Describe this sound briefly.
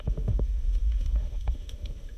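Underwater sound recorded through a GoPro's waterproof housing while snorkeling: rumbling surges of moving water and gurgling, broken by frequent sharp clicks and knocks.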